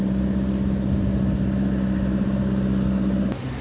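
A steady mechanical hum of an engine running at constant speed, with one strong low tone over a rumble; it cuts off suddenly about three and a half seconds in.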